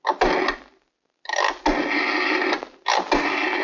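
Rotary dial telephone being dialled: three digits, each starting with a click as the dial is let go, followed by the whirr of the dial running back. The second return, about one and a half seconds in, is the longest.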